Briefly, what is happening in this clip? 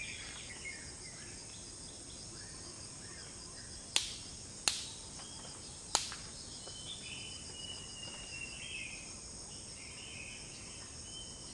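Forest ambience: a steady high drone of insects with birds chirping and calling throughout.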